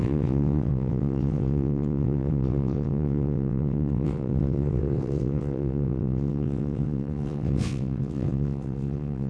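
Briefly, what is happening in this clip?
Cabin noise of a BTZ-5276.04 trolleybus in motion: the electric traction motor's hum with tyre and road noise and body rattles, and a few sharp knocks.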